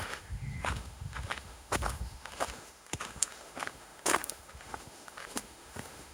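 Footsteps tramping through long grass and undergrowth, with irregular crackles and snaps of stems and twigs underfoot. A short hummed voice sound comes at the very start.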